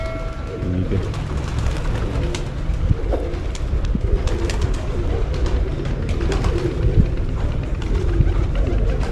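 A flock of domestic pigeons cooing in a wire-mesh loft, with scattered light clicks. A short steady tone sounds for about a second at the very start.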